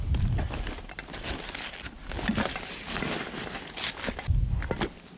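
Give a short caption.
Gear being packed into a backpack by hand: rustling of the pack's nylon and a leather pouch.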